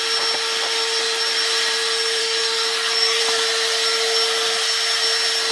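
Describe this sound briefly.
Shop vacuum switched on, its motor spinning up to a steady hum and high whine as the hose sucks ash out of a wood stove's firebox.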